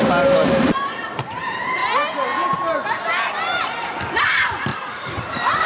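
Loud arena noise cuts away about half a second in to live volleyball court sound: sneakers squeaking on the indoor court and a few sharp ball strikes, with the crowd behind.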